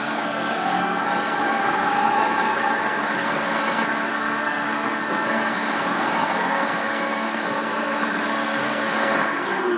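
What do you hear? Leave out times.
CNC metal spinning lathe running, its forming roller pressing and rubbing on sheet metal spinning on the mandrel.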